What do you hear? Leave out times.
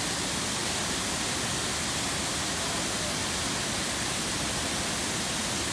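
A wide waterfall pouring into a river pool: a steady, even rush of falling water.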